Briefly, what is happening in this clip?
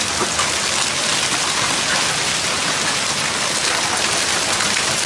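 Hail and heavy rain pelting down in a steady, dense hiss.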